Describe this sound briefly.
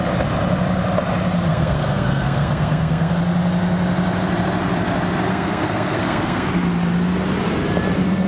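Jeep Wrangler engines running at low crawling speed on a rocky trail. The revs waver up and down for the first part.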